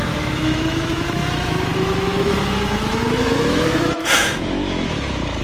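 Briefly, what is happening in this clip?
Motocross bike engines heard from the rider's seat.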